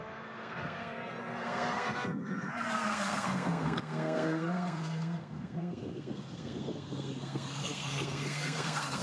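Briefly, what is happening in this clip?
Rally cars passing at speed, engines revving hard through the gears.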